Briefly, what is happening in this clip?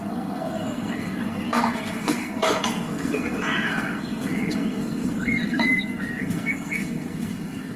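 Birds chirping over a steady low background rumble.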